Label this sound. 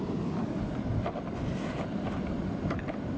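rolling balls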